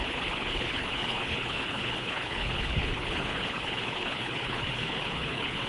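Steady background hiss, strongest in the upper midrange, with a soft low bump about two and a half seconds in.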